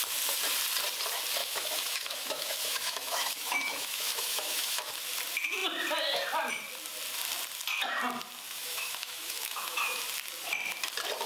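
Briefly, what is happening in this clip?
Metal spatula stirring and scraping chopped ingredients around a wok as they sizzle in hot oil: a steady frying hiss broken by frequent scrapes and clinks of metal on the pan.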